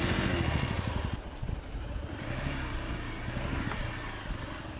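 Motorcycle engine running under load with two riders aboard on a rough dirt track, its revs rising near the start and then rising and falling.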